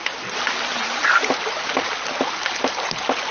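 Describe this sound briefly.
Knife chopping vegetables on a wooden cutting board.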